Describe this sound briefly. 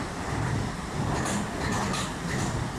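Two coupled Class 444 Desiro electric multiple units passing at speed.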